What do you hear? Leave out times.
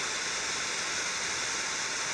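Mountain creek running: a steady hiss of flowing water with no change in level.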